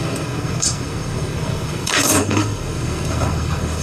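Small metal items clinking in a short clatter about one and a half seconds in, after a faint tick about half a second in.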